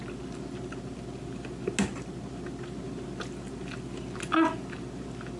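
Close-up mouth sounds of a person chewing a mouthful of shrimp Alfredo pasta: soft wet clicks and smacks. A sharp click comes about two seconds in, and a brief hum of the voice about four and a half seconds in.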